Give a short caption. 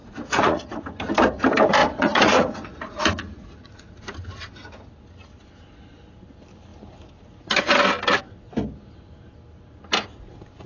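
Hand ratchet clicking in short runs as screws are backed out of a Chevy S10 pickup's plastic grille and headlight surround, with knocks and rattles of the loosened parts. The clicking comes in quick clusters for most of the time.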